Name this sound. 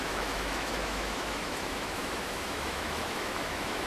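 ambient noise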